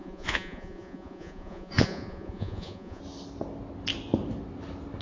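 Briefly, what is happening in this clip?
Scattered sharp clicks and taps as a high-heeled platform shoe presses down on a plastic bottle cap on a terrazzo floor.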